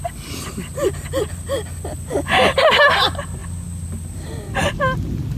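A woman laughing: short breathy bursts building to a loud peal about two and a half seconds in, followed by a brief vocal sound. A low, steady rushing noise comes in near the end.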